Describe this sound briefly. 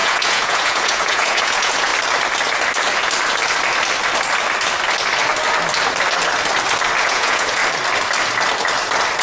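Audience applauding steadily, many hands clapping together.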